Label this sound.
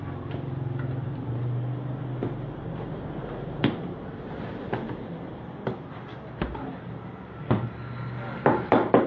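dough slapping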